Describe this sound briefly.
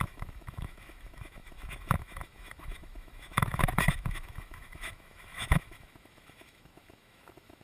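Trek Rail 9.8 electric mountain bike rolling over rough, rocky dirt singletrack: tyre crunch, with knocks and rattles as the bike jolts over bumps.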